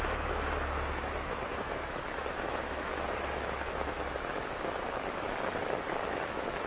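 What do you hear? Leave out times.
Torrential rain falling on wet pavement and road, a steady dense hiss.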